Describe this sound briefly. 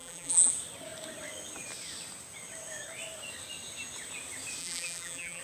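Small birds chirping and twittering in the background, many short quick calls.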